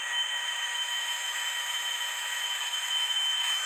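DeWalt cordless drill spinning a wire brush against a brake caliper, scrubbing rust and dirt off its outer face. A steady high whine with a hiss from the bristles, stopping suddenly at the end.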